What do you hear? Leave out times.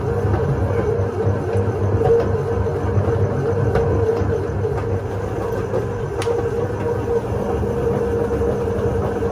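Breville Custom Loaf Pro bread maker kneading dough on its dough cycle: the kneading motor runs with a steady hum over a low, uneven rumble as the paddle works the dough ball around the pan.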